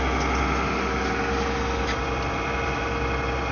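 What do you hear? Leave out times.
Desktop PC running just after power-on.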